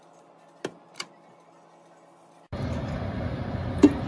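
Two light clinks from the steel pot and colander in the sink, then, about two and a half seconds in, a metal potato masher working soft boiled potatoes in a steel pot, a steady squishing with one sharp knock of the masher against the pot.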